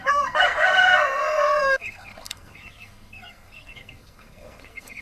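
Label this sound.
rooster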